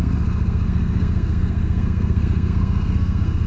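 Yamaha V-Star 1300's V-twin engine running steadily at low road speed, a low, even note that neither rises nor falls.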